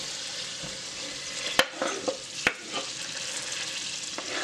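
Diced onion sizzling in melted butter in a stainless steel pot, a steady hiss. Two sharp knocks, about two seconds in and again a second later, as the wooden cutting board taps against the pot.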